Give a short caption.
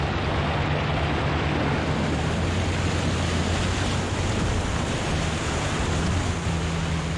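A 3/4-ton Chevy pickup fording a shallow stream under throttle.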